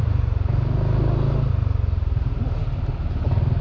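Motorcycle engine running at low town speed, heard as a steady low rumble with wind noise on the microphone. It eases off slightly around the middle and then picks up again.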